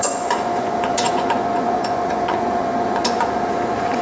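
Scattered light metal clicks and taps as the threaded lock nut on an Instron flexure fixture's bottom assembly is turned by hand up tight against the lower collet, over a steady hum.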